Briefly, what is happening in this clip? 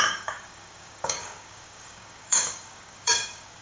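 A metal utensil clinking against a glass bowl while stirring chopped cabbage, carrot and onion with flour.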